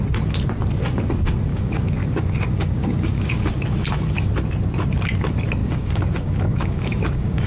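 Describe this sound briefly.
A person chewing grilled beef intestines: many short, wet mouth clicks and smacks.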